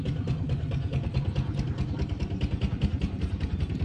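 Rabbits chewing watermelon close up: quick crunching clicks, several a second, over a steady low motor hum.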